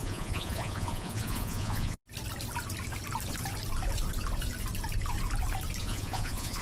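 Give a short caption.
Water dripping from a leaking tap into a sink: many small drips and splashes over a low, steady rumble.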